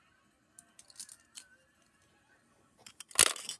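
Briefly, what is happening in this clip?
Toys being handled.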